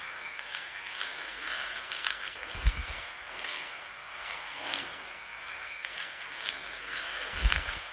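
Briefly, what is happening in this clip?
Aerosol can of grey chalk-effect spray paint hissing as it sprays a coat onto a wooden board.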